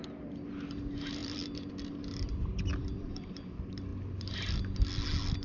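Spinning reel being cranked to wind in line, its gears whirring in short spells, over a steady low hum.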